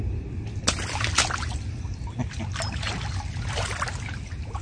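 Shallow lake water splashing and sloshing as a large common carp is released from an angler's hands and swims off, with sharp splashes about a second in and more spattering a little later, over a low steady rumble.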